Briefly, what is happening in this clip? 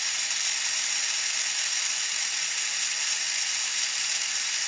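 Handheld 3D printing pen's small feed motor whirring steadily as it pushes filament through the hot nozzle, running continuously without stalling.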